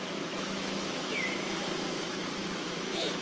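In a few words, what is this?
animal calls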